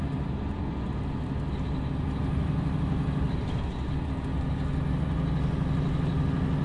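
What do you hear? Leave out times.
Cummins ISM diesel engine of a 2011 MCI D4505 coach running.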